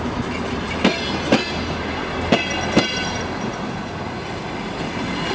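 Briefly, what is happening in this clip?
DR1B diesel multiple unit with MTU diesel engines running with a steady drone that slowly grows louder.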